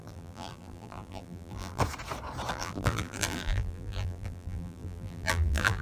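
Thin clear plastic mold tray handled and turned over in the hands, giving faint crinkles and clicks. These come in clusters around the middle and again near the end, with a few soft bumps.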